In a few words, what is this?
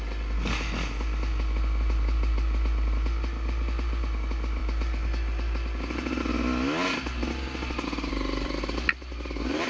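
dirt bike engine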